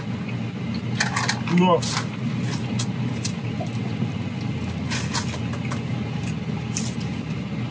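Short, sharp crunching and rustling sounds, scattered irregularly, from someone eating waffle fries and handling the takeout packaging, over a steady low hum in the car cabin.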